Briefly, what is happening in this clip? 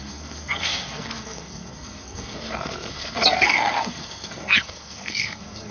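Cheetah cubs growling and calling as they play-fight. There are a few short, separate calls.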